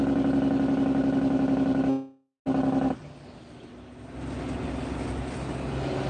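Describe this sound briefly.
Truck engine running steadily while driving, heard from inside the cab.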